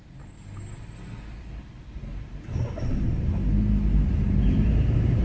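Car engine and road rumble, faint at first, then a low rumble that swells about halfway through and keeps building.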